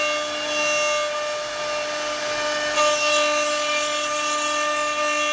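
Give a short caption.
CNC router carving a relief pattern into a wooden door panel: a steady high spindle whine over the rasp of the bit cutting wood.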